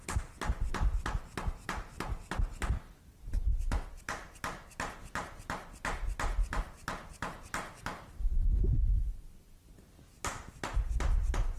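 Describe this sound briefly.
Soft-faced mallet tapping a new bearing cup home onto a metal lathe tailstock.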